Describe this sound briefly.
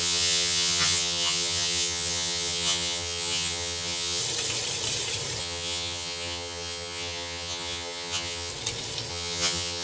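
Sliced Korean zucchini and onion sizzling in a nonstick frying pan as they are stirred with wooden spoons, with a steady hiss and scattered sharp clicks of the wood tapping the pan.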